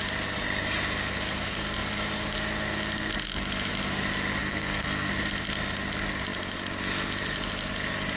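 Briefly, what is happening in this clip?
Off-road vehicle's engine running steadily at low speed as it drives along a sand beach, heard from the outside of the body.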